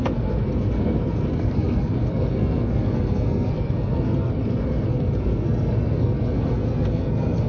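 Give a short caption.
Steady low rumble of a train running along the track, heard from the driver's cab.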